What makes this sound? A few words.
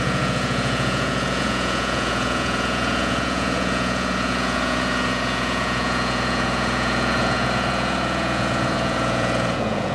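tractor engine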